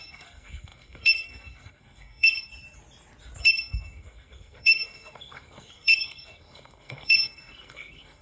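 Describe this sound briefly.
Handheld metal detector beeping.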